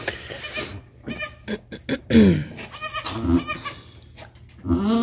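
Goats bleating around a newborn kid: one falling bleat about two and a half seconds in and a longer bleat near the end, with a few short soft noises in between.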